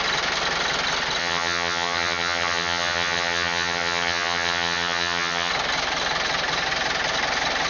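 Yanmar EF494T tractor's four-cylinder diesel engine idling steadily, heard close up at the open engine bay.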